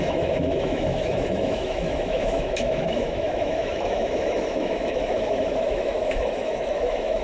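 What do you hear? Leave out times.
Muffled underwater noise in a swimming pool, with the bubbling of scuba divers' exhaled air from their regulators.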